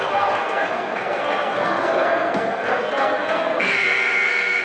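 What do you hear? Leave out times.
Basketball game sounds in an echoing gym: spectators' voices and shouts, a ball bouncing on the hardwood, and short shoe squeaks.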